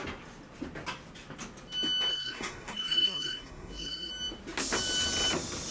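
Class 156 Super Sprinter passenger door alarm sounding as the door is released: a steady high beep about once a second, five times, warning that the door is opening. A strong hiss comes in near the end as the sliding door opens.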